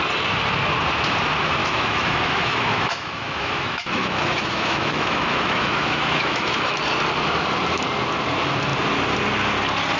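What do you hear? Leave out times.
Roadside street ambience: a steady hum of passing traffic, with occasional light clicks and knocks.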